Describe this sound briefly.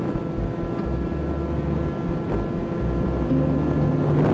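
Onboard sound of the HobbyKing Bix3's electric motor and pusher propeller running at steady throttle in flight, a steady whine with wind rushing over the microphone.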